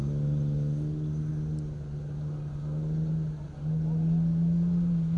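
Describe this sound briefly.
Rally SUV's engine running at fairly steady revs.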